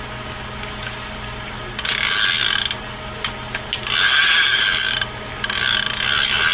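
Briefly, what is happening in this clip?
Fin-Nor Ahab 16 saltwater spinning reel being cranked by hand in three runs.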